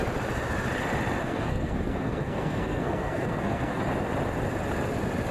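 Wind rushing over the microphone of a motorcycle ridden at road speed, with the engine running underneath as a steady, even noise.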